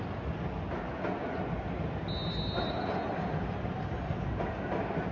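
Steady soccer-stadium crowd noise, heavy in the low end, with a short high-pitched whistle blast about two seconds in, typical of a referee's whistle signalling a free kick to be taken.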